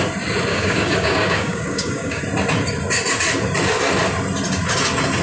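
Rock-crushing plant running: a spring cone crusher's steady low din with irregular knocks and clatter of rock, and the engine of the excavator feeding it.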